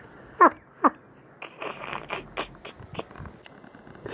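Blue heeler (Australian cattle dog) giving two short whines, each falling in pitch, about half a second apart, with a treat stick held in its mouth. Then comes a quick run of soft clicks and rustles.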